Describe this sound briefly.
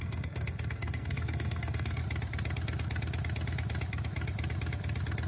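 Harley-Davidson 45-degree V-twin motorcycle engine running steadily, its exhaust giving the characteristic Harley note as a fast, even train of low pulses.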